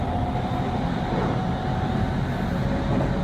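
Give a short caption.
Meitetsu 3500 series electric train heard from inside the passenger car while running.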